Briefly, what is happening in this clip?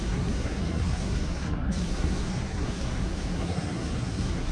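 Paint booth air handling running steadily, with the hiss of a compressed-air spray gun cutting in and out as the trigger is pulled.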